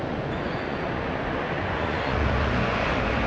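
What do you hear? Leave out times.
Outdoor city street noise: a steady rush of traffic.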